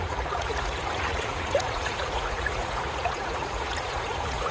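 Shallow river running over rocks: a steady, faint rush of flowing water.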